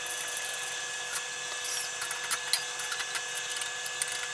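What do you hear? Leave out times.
A steady high-pitched machine whine holding several fixed pitches, with scattered light metallic clicks and taps of parts being handled.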